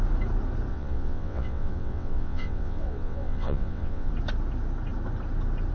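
Steady low rumble of a truck idling, picked up by its dashcam, with a few sharp clicks and knocks, the clearest about three and a half seconds in.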